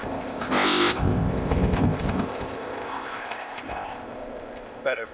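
A 65cc two-stroke dirt bike's engine revving as the bike comes down onto an inflatable airbag. A shout sounds about half a second in, and there is a heavy rumble for the next couple of seconds.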